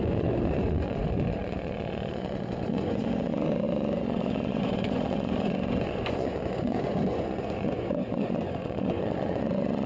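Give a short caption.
Enduro dirt bike engine heard close up from the bike itself, its revs rising and falling over and over as it is ridden along a rough forest trail, easing off briefly a couple of times.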